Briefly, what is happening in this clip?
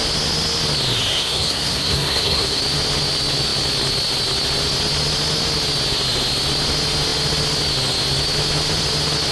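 Radio-controlled car's motor whining steadily, its pitch dipping and rising again and again as the throttle changes, over a constant hiss.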